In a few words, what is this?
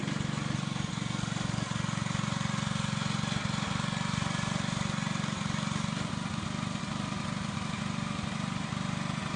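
dump carrier engine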